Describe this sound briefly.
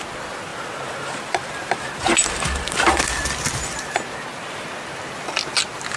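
A knife cutting carrots and potatoes on a small wooden chopping board: sharp taps and knocks at irregular intervals, some in quick runs, with pieces dropped into a cast-iron dutch oven.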